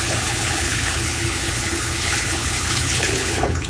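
Water running from a bathroom sink tap in a steady hiss, shut off near the end with a few faint clicks.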